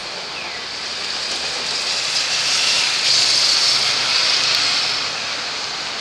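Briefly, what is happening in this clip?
Randen (Keifuku Electric Railroad) tram running on street-level track.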